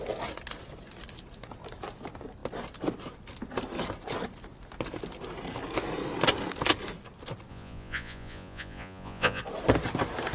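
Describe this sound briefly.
A taped cardboard delivery box being opened: crinkling, scraping and tearing of packing tape and cardboard flaps, with scattered sharp knocks and clicks.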